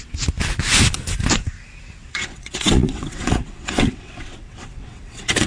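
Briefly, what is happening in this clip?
Handling noise.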